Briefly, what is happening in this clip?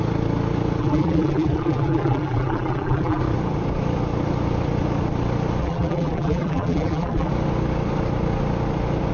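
Trailmaster Hurricane 200X mini bike's single-cylinder four-stroke engine running while riding, its note rising and falling as the throttle is worked.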